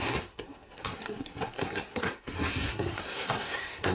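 A package being handled and unpacked: rustling and scraping with a string of irregular knocks and clicks, the sharpest a little over two seconds in and again near the end.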